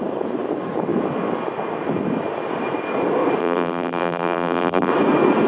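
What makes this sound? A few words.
jet engine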